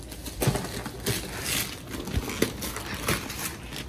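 Gift wrapping paper rustling and crinkling as presents are handled and unwrapped, with a few light knocks against the boxes.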